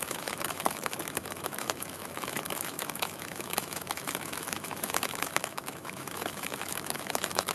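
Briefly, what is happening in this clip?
Steady rain, heard as a dense patter of many small drop hits.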